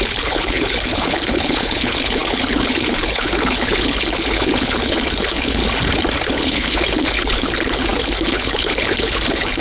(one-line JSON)
{"title": "rudolstadt, market street, fountain", "date": "2011-10-06 14:17:00", "description": "At one of the many street fountains in the village site. The sound of the dripping water. In the background two young bmx cyclists trying some driving tricks.\nsoundmap d - topographic field recordings and social ambiences", "latitude": "50.72", "longitude": "11.34", "altitude": "197", "timezone": "Europe/Berlin"}